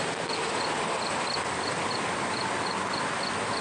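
A cricket chirping faintly and evenly, about three short high chirps a second, over a quiet outdoor hush.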